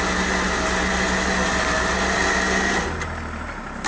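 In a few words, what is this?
engine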